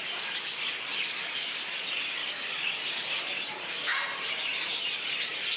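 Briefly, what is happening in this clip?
A flock of budgerigars chattering and chirping all at once: a dense, continuous mass of high twittering.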